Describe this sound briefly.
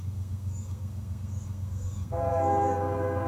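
Approaching BNSF GE ES44DC diesel locomotives, their engines drumming low and growing steadily louder, sound a chord horn: two long blasts.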